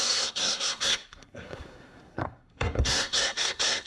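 Cordless drill driving in a bolt. A steady motor whine ends just after the start, then the trigger is pulsed: a few short bursts, a pause, and a quick run of short bursts near the end, each whine rising and falling in pitch.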